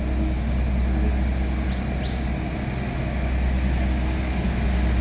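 Steady low outdoor rumble, with a couple of faint bird chirps about two seconds in.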